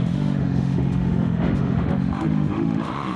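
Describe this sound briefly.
Small motorcycle engine running steadily while riding along, its pitch now and then rising and falling a little.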